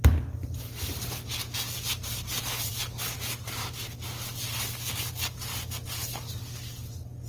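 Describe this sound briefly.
Wiping and rubbing on the engine's timing cover as oil residue is cleaned off.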